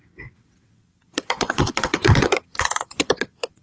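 Typing on a computer keyboard: a quick, irregular run of keystrokes starting about one and a half seconds in, as the words "ORDER BY" are keyed in.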